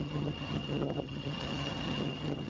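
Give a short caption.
British Rail Class 20 diesel locomotive, with its English Electric eight-cylinder engine, approaching and running past.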